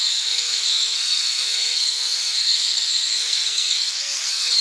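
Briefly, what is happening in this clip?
Angle grinder grinding rust off an old steel axe head: a steady, loud grinding hiss over the motor's whine, which wavers slightly in pitch throughout.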